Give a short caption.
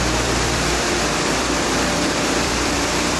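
Steady rush of whitewater on a river rapid, loud and even.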